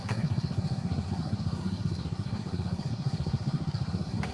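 A small engine idling steadily with a fast, even beat, with a few faint clicks over it.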